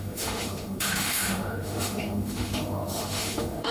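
A few light knocks and clinks of dishes and utensils being handled on a kitchen counter, the loudest about a second in and another just before the end.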